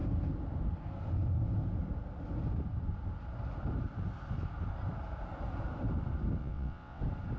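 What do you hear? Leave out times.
Z class tram running along a street, its wheels and body rumbling and rattling on the rails, heard through an open tram window.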